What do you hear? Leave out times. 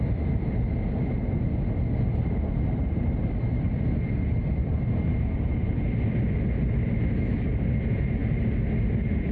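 E7/W7-series Hokuriku Shinkansen train heard from inside the passenger cabin, running at speed. A steady, loud rumble of wheels and running gear carries a thin, steady high whine above it.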